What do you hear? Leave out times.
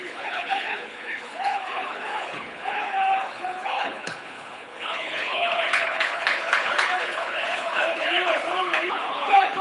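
Footballers shouting and calling to one another on the pitch, with occasional sharp thuds of the ball being kicked. There is no crowd noise, as the stands are empty.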